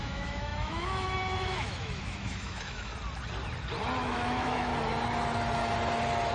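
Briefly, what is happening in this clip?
Electric motor and propeller of a HobbyKing Aquaholic V2 RC speedboat whining on the water.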